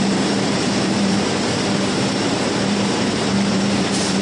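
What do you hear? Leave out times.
Steady hum and air rush of commercial kitchen machinery such as the air conditioning and refrigeration, with a low tone that pulses evenly throughout.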